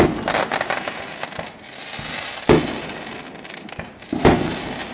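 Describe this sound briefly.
Fireworks display: a rapid series of sharp bangs from bursting shells with crackling between them.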